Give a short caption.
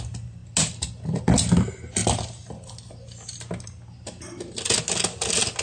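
Irregular small clicks and taps of a wall outlet and its wires being handled.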